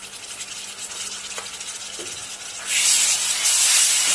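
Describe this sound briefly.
Onions and ginger-garlic paste frying in hot oil in a pan.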